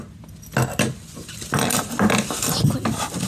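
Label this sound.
medals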